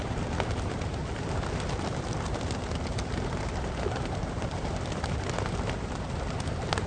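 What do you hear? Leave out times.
Hundreds of pigeons cooing together in a dense, steady chorus, with scattered short clicks and flutters throughout.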